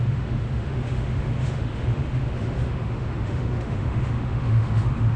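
Steady low mechanical rumble with no clear starts or stops.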